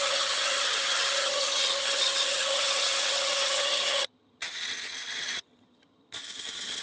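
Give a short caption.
Die grinder running steadily against the cast-aluminium foot of an electric motor, grinding it clean for welding, with a steady high tone.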